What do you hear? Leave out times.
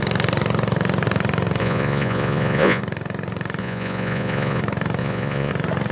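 Small single-cylinder petrol boat engine idling steadily.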